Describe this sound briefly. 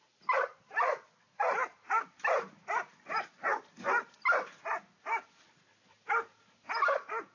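Hog dogs baying a cornered hog.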